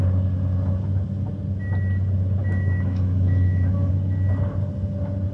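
Tracked excavator's diesel engine running steadily under load while its bucket tears at old linden branches, with a loud crunch of breaking wood right at the start. From about one and a half seconds in come four short high tones, evenly spaced under a second apart.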